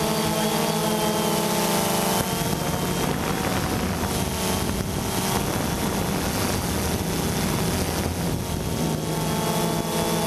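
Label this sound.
drone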